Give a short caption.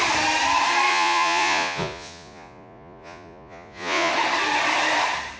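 Small FPV quadcopter's electric motors spinning broken propellers: a loud buzzing whine that wavers up and down in pitch as the throttle changes. The drone stays grounded.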